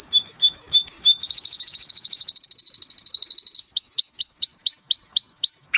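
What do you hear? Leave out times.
Domestic canary singing: a run of short falling chirps.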